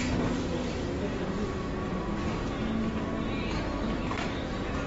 Grocery store.
Recorded with Zoom H4n
Nova Gorica, Slovenia